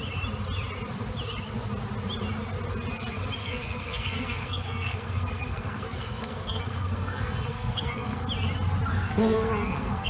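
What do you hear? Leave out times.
A swarm of honeybees buzzing steadily around a hive, stirred up by the formic acid mite-treatment strips just put inside.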